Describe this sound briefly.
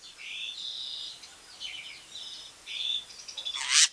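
Javan myna (jalak kebo) calling.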